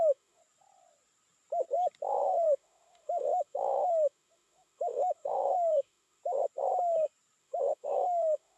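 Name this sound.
dove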